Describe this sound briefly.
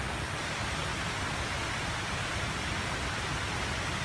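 Steady, even rushing hiss of outdoor ambience, with no distinct events.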